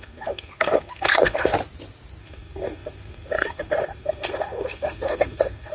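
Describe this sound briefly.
Spurfowl beaks pecking fast at seed in a plastic bottle feeder, a faint quick patter of taps, with a few louder sharp knocks.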